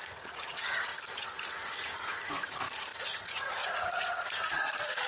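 Water from a garden hose splashing and dripping as a bull is washed. A rooster crows faintly about three and a half seconds in.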